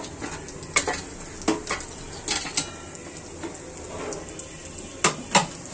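A metal utensil clinks and scrapes irregularly against a pan as fried chicken strips are lifted out of the oil, with a steady sizzle of frying underneath. The two sharpest clinks come near the end.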